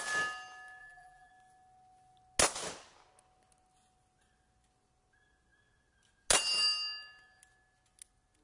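Three shots from a compact 9mm pistol firing 162-grain 9x19mm rounds, the second about two and a half seconds after the first and the third about four seconds later. Each shot leaves a metallic ring that lingers for a second or more.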